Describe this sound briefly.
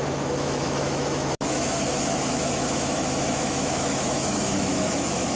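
Tractor-driven Hudabiah wheat thresher running at full speed with wheat stalks being fed into its drum by hand: a loud, steady mechanical din.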